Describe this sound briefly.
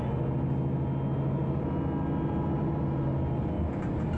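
A Solaris Urbino 12 III city bus heard from inside the cabin. Its DAF PR183 S1 diesel and ZF 6HP-504 six-speed automatic gearbox run under way, and the uploader calls the gearbox wrecked.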